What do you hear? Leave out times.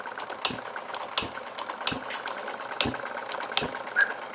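Small four-cylinder live steam engine running.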